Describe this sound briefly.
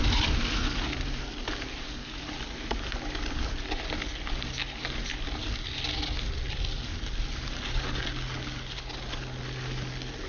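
Mountain bike ridden along a dirt cross-country trail: continuous crackling tyre noise over the ground, scattered clicks and rattles from the bike, and a low rumble.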